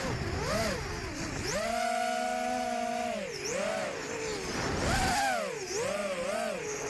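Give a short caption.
Racing quadcopter's Racerstar 2205 2300KV brushless motors spinning three-blade 5-inch props, heard from the onboard camera: a loud buzzing whine whose pitch swoops up and down again and again as the throttle is worked. Short bursts of rushing noise break in a few times.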